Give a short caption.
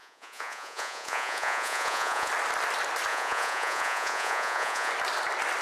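Audience applauding.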